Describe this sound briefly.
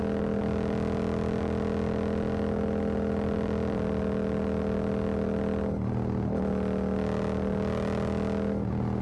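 Yamaha XSR700's 689 cc parallel-twin engine through an Akrapovic carbon full exhaust with the dB killer removed, heard from a helmet microphone at highway speed.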